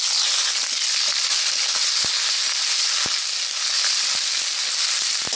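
Sliced onions dropped into hot mustard oil in a metal kadai, sizzling loudly as soon as they land, then frying with bay leaves, dried chillies and cumin while a spatula stirs them. A few sharp taps of the spatula against the pan.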